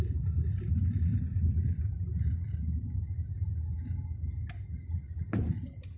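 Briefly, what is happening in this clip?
Steady low engine and road rumble heard from inside a slowly driving car's cabin.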